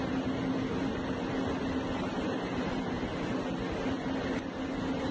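A steady mechanical drone holding one low pitch, over an even rushing noise.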